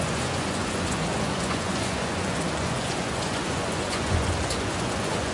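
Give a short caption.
Steady rain falling.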